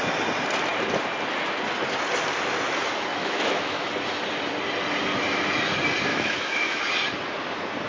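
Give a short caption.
BNSF intermodal freight train of trailers on flatcars rolling past: a steady rumble and rattle of steel wheels on the rails.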